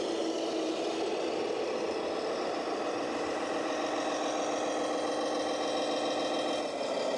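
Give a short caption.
Simulated diesel truck engine sound from an RC scale model truck's sound module.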